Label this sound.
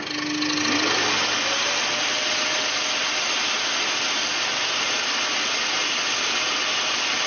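scroll saw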